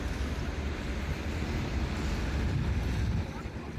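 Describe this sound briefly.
City street traffic noise, a steady hum of cars on the road.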